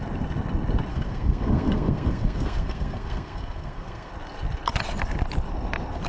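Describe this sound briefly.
Riding a Raleigh Ascent mountain bike over a rough, broken track: the tyres rumble and wind buffets the chest-mounted microphone.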